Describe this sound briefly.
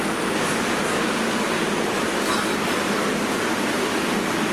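Steady hum and rush of an R142A subway train standing at the platform with its doors open, its onboard equipment running.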